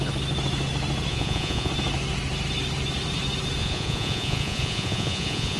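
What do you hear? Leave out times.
Light helicopter in flight heard from inside the cabin: a steady engine and rotor drone with a strong low hum.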